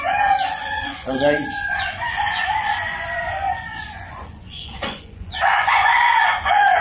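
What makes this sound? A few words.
rooster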